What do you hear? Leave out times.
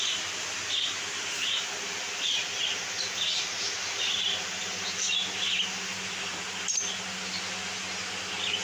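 Many small caged parrots chirping, with short high chirps overlapping throughout over a steady low hum.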